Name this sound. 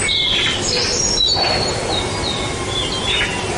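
songbirds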